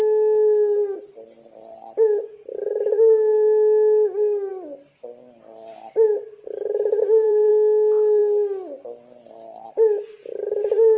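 Ringneck dove (burung puter) cooing repeatedly: each call is a short rolling, stuttering note followed by a long drawn-out coo that holds steady and then drops off. The call repeats about every three and a half seconds, three times over.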